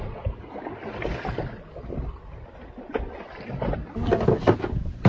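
Water slapping against the hull of a boat lying stopped at sea, with wind on the microphone and irregular low thumps. Several sharp knocks come near the end.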